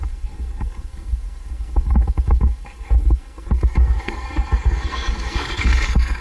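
Muffled audio from a camera under water in a pond: a low rumble with irregular knocks and clicks, and a brief hiss of water about five to six seconds in.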